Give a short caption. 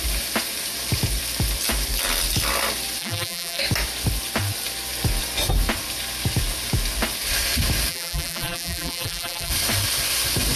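Vegetables sizzling in a hot nonstick frying pan, stirred with a silicone spatula that scrapes and taps against the pan.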